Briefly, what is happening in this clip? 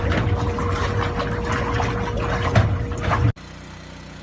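Water sloshing and splashing in a stock tank as a pump's suction hose and foot valve are thrust back and forth by hand to prime the pump.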